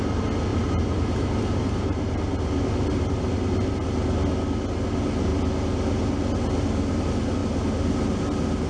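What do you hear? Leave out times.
Diesel-hauled freight train running past.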